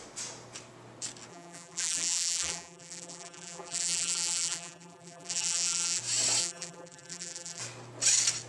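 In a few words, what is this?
robot motor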